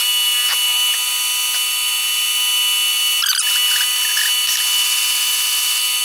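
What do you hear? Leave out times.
Milling machine's 3/4-inch high-speed-steel end mill cutting metal, a steady cutting whine with a fixed high tone.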